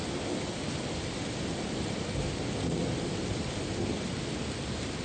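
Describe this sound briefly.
Steady rain falling.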